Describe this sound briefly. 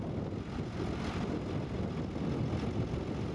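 Ford 8730 Powershift tractor's six-cylinder diesel engine running steadily under load while pulling a reversible plough through the ground.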